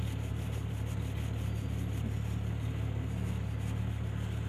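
Vehicle engine idling steadily, a constant low hum.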